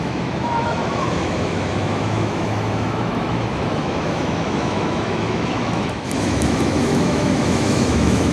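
Street traffic noise: a steady mix of car engines and tyres. About five and a half seconds in it changes abruptly to a louder, deeper engine sound from slow-moving traffic close by.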